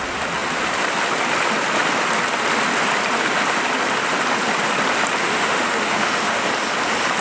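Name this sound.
stream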